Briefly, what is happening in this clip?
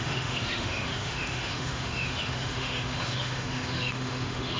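A crowded flock of young chicks, Lohmann Browns among them, peeping without pause: many short, high, falling cheeps overlapping, over a steady low hum.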